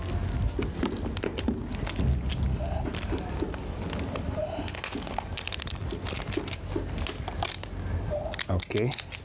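Rubber high-pressure washer hose being uncoiled and handled, with many scattered clicks and rattles from its fittings and coils knocking against each other and the concrete floor, busier in the second half.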